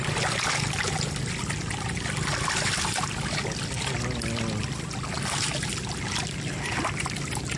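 Hands splashing and sloshing in shallow muddy floodwater while grabbing for a fish, with several sharper splashes.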